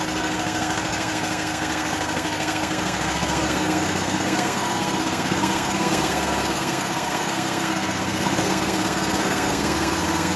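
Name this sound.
generator engine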